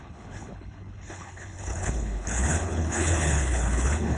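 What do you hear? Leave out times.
Light dump truck's diesel engine revving hard in repeated surges, its pitch rising and falling several times, as the loaded truck tries to drive out with its rear wheels sunk in mud.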